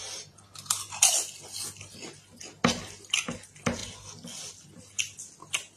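Close-up eating sounds: crunchy chewing of papadam, with sticky, wet squishes as fingers work rice into chicken curry on the plate. There are two stronger soft thuds about two and a half and three and a half seconds in.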